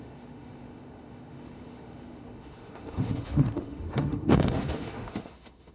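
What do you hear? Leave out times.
Steady car cabin and road rumble.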